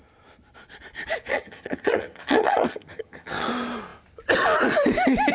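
Laughter: quiet breathy chuckling at first, then a breathy burst, and loud laughter from about four and a half seconds in.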